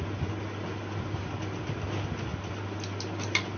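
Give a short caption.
A steady low hum over a constant background hiss.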